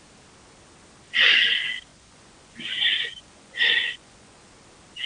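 A man's faint breathing during exertion: four short, breathy exhales about a second apart.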